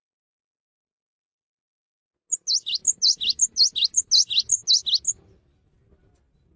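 Cinereous tit (gelatik batu) singing: a quick run of high whistled notes, each sweeping downward, repeated about six times over some three seconds, starting a little over one and a half seconds in.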